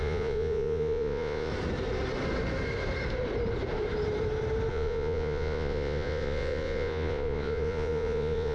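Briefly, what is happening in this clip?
Electric go-kart motor whining steadily at full speed over a low rumble, its pitch sagging through the corners and climbing again under acceleration.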